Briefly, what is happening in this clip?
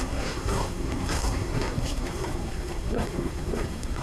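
Close-up mouth sounds of two people eating rice and egg curry with their hands: chewing and lip-smacking with scattered crunchy bites, heard as irregular short clicks.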